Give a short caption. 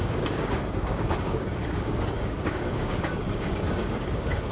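Freight train of container flatcars rolling past close by: the wheels clatter on the rails, with many sharp irregular clicks over a steady low rumble.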